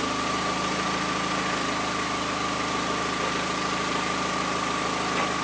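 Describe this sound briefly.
Turbocharged Nissan GA16DE 1.6-litre four-cylinder idling steadily, with a constant whine over the engine note. The owner says the engine is overheating and running very rich.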